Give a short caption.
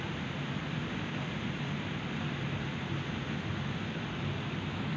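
Ferry's engines droning steadily under the rushing of its churning wake, heard from the open stern deck.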